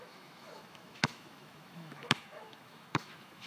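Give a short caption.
Basketball bouncing on a concrete outdoor court: four sharp bounces, each coming a little sooner and a little softer than the one before.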